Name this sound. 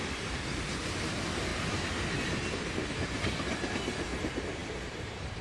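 passenger train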